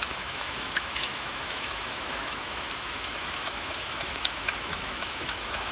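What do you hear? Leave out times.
Golden snub-nosed monkey eating fruit, with small chewing clicks over a steady background hiss.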